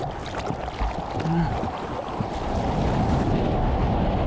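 Ocean surf rushing and breaking, with wind buffeting the microphone.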